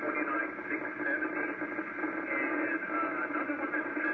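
Received 10-meter FM repeater audio from a transceiver's speaker: a station's voice, narrow and noisy, relayed over the repeater.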